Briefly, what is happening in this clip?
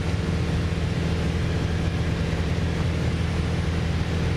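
Steady drone of a Piper PA28-161 Warrior's four-cylinder Lycoming O-320 engine and propeller in level cruise, heard inside the cabin.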